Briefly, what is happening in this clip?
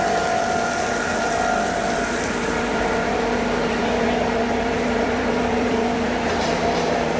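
Cheese-ball puff snack processing line running: a steady machine hum from its motor-driven drum and conveyors, with several steady tones in it.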